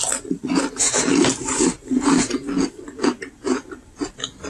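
Crisp crackers being bitten and chewed, a run of irregular crunches a few times a second, the loudest in the first half.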